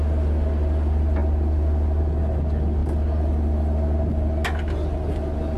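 Steady low drone of a ship's engines and machinery, heard on deck, with one sharp knock about four and a half seconds in.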